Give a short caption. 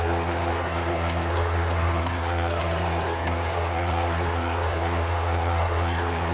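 Steady cruise drone of the Bombardier Q400's two Pratt & Whitney PW150A turboprops and six-blade propellers, heard inside the cockpit: a strong, constant low propeller hum over an even rush of noise.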